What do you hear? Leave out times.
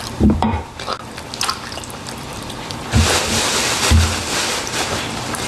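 Close-miked wet chewing and mouth sounds of a person eating chicken and rice with his hands, with many small smacks and clicks.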